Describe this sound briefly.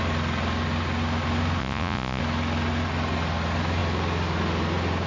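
Polaris Sportsman 700's liquid-cooled twin-cylinder engine idling steadily and quietly, running properly after a head gasket replacement, with no exhaust leak at the header pipe.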